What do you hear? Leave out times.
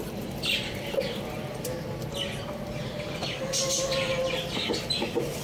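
Chickens, a rooster and a hen, clucking.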